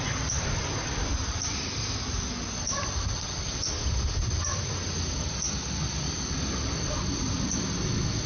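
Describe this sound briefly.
Steady high-pitched chorus of insects, with a faint low rumble underneath and a few light clicks.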